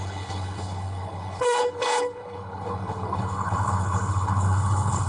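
WDP-4D diesel locomotive approaching with its engine running steadily. It sounds two short horn blasts about one and a half seconds in. After that the rumble of the train and its wheels on the track grows louder as it nears.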